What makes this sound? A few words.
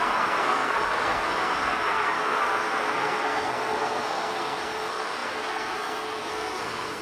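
jet airliner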